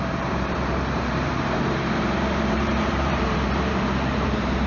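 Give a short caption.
Diesel switcher locomotive shunting gravel-loaded freight wagons: the engine runs steadily.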